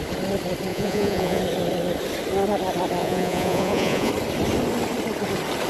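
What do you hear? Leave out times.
Waves breaking and washing over breakwater rocks: a loud, steady rush of surf, with a faint wavering pitched hum underneath.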